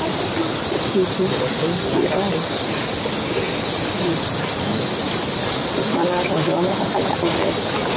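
Insects droning steadily at one high pitch, with faint, indistinct voices murmuring underneath.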